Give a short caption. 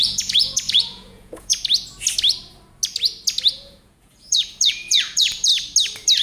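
Bar-winged prinia (ciblek) singing: long runs of rapid, high chirps broken by short pauses, with now and then a lower down-slurred note.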